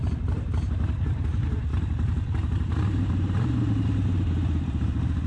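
Harley-Davidson Forty-Eight's air-cooled 1200 cc V-twin idling with a steady, lumpy beat. The revs rise slightly about three and a half seconds in, then settle back.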